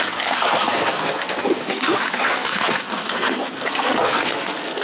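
Pool water splashing and sloshing as a Jack Russell terrier paddles in a small inflatable pool, with irregular splashes throughout.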